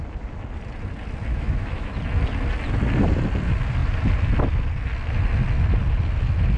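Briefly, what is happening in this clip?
Wind rushing over the microphone of a moving motorcycle, with a rumble of road and vehicle noise underneath.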